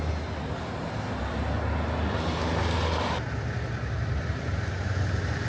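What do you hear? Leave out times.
Road traffic on a wide city boulevard: a steady hum of cars and trucks passing.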